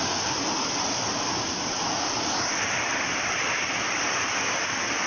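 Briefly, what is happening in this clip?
Shallow stream rushing over rock slabs and small cascades: a steady hiss of white water.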